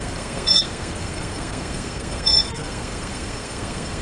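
Saeco Incanto S-Class Sirius espresso machine's control panel beeping as its touch button is pressed: two short high beeps, about two seconds apart, one for each step scrolled through the settings menu.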